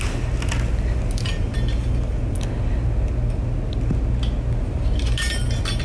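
Pizza cutter wheel rolling through pie crust on parchment paper: soft scraping strokes with small clicks from the tool, over a steady low hum.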